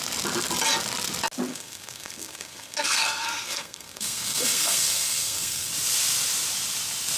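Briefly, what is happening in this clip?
Cooking sounds.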